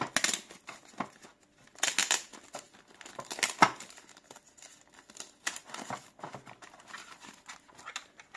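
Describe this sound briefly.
Thin plastic protective bag crinkling and rustling in irregular crackles as it is slid and pulled off a router.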